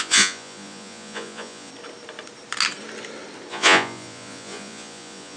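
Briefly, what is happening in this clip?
Glass and metal clinks as a Bradley and Hubbard central-draft kerosene lamp's glass chimney and brass burner parts are handled: a few separate sharp knocks.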